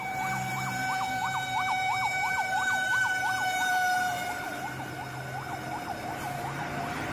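Fire truck siren: a fast up-and-down warble, about three cycles a second, over a steady high tone. The steady tone drops slightly in pitch about halfway through as the truck passes.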